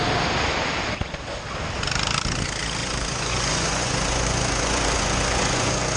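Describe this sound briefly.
Go-kart running at speed on a track, its motor note rising in pitch several times as it accelerates, over heavy wind rush on the kart-mounted microphone.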